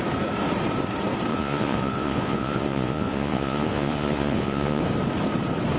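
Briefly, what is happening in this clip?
A tractor-mounted ditch-cleaning rotor churning mud and water out of a drainage channel: dense machine noise with a steady high whine.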